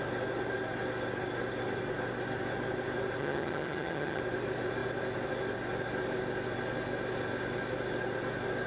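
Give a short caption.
Steady hum of a steam boiler's automatic water feeder running, feeding water slowly through its restricting orifice to refill the boiler after the low-water cutoff tripped.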